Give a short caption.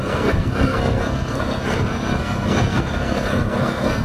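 ATV engine running steadily at cruising speed while riding along a gravel road shoulder. A steady rushing ride noise lies over the engine without a break.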